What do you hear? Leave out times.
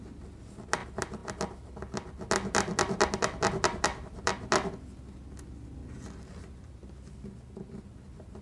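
Small metal file scraping across a tiny wooden model-railway tie, widening its notch so a rail joiner will fit.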